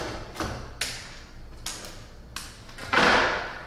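Wood chisel cutting waste out of a saw-kerfed joint: a few sharp knocks, then a louder, longer crunch about three seconds in as a chunk of wood splits away.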